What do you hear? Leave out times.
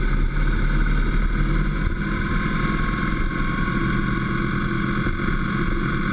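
Motorcycle engine running while riding at town speeds, its pitch rising and falling as the rider slows for roundabouts and accelerates away.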